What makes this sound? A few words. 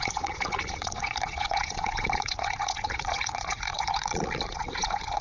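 running water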